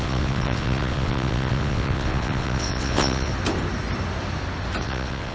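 Diesel locomotive engine idling with a steady low hum. A couple of faint clicks come a little past the middle.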